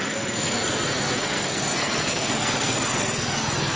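Steady outdoor background noise: an even rushing hiss with a constant thin, high-pitched whine above it.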